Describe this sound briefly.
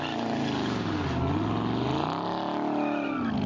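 Dodge Charger doing donuts: the engine revs up and down over and over as the spinning rear tyres squeal and skid on the asphalt.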